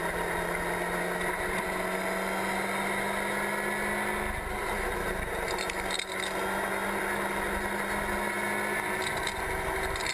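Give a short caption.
Locost race car's engine running hard at speed, heard from the open cockpit: the revs climb slowly and drop back several times.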